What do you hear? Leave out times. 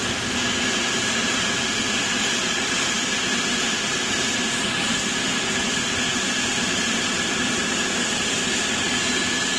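Eurocopter EC135 trauma helicopter's twin turbine engines running on the ground.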